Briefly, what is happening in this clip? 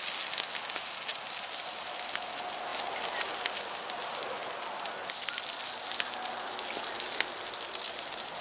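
Split firewood burning hard in a fire pit: a steady crackle with frequent, irregular sharp pops and snaps.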